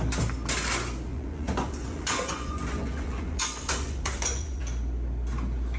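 Metal cookware and utensils clattering on a diner grill line: spatulas and pans knocking with a scatter of sharp clanks, over a steady low hum.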